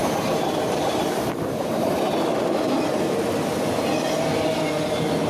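Freight train of autorack cars rolling past close by: the steady running noise of steel wheels on rail and rattling car bodies, with a thin steady whine running through it.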